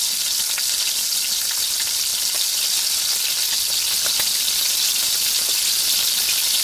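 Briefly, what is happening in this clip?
Besan-battered batata vadas deep-frying in hot oil in a kadai.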